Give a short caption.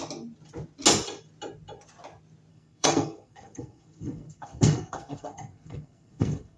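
Scattered, irregular clicks and knocks of hands working a cable into an overhead metal electrical box, with a faint steady low hum underneath.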